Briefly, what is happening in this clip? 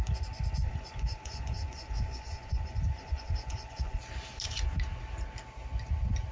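Colored pencil strokes on paper: a Prismacolor Premier pencil lead rubbing in quick, irregular short scratches while shading.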